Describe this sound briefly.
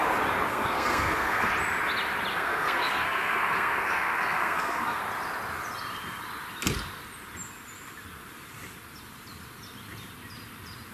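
Outdoor ambience at a railroad crossing.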